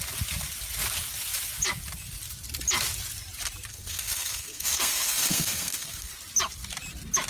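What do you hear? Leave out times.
Branches and dry brush rustling, cracking and snapping as a tiger scrambles down out of a tree through the undergrowth, in irregular bursts, with a few short high chirps between them.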